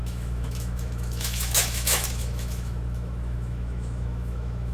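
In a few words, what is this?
card pack wrapper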